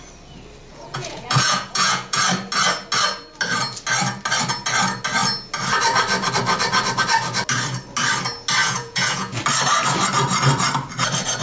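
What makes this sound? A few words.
metal file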